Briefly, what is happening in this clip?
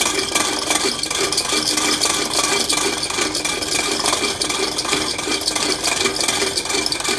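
Wooden weight-driven clockwork of a mechanical calendar and orrery running, its wooden gears giving a fast, even clatter of small clicks as the date wheel advances to the next day.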